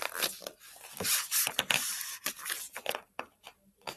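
Paper pages of a thick picture book being turned and flipped by hand: a quick run of papery rustles and swishes, thinning to a few short taps near the end.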